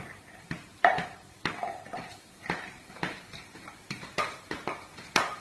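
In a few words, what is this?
toy knocks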